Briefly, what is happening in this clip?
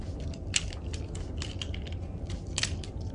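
Acrylic bubblegum beads on elastic cord being handled, giving faint scattered clicks and taps as the beads knock together. A steady low hum runs underneath.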